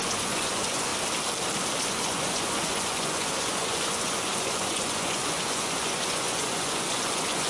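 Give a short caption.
Steady rain: an even hiss of rainfall with scattered faint drop ticks, unchanging throughout.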